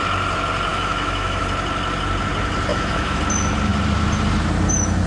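A motor vehicle's engine running close by on the street: a steady low hum that swells a little later on.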